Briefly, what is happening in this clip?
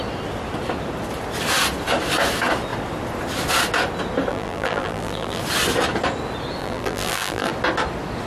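A hand blade shaving or scraping a wooden pole.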